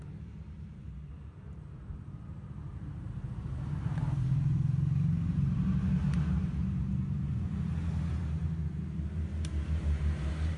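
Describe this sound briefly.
Low rumble of passing road traffic, swelling and fading several times.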